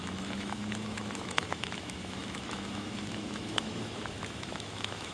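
Steady rain falling, with scattered sharp ticks of drops striking close by and a faint low hum underneath.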